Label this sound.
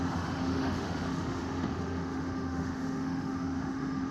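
engine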